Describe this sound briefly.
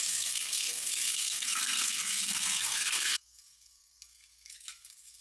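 Kitchen faucet running into a stainless steel bowl of rice to rinse it.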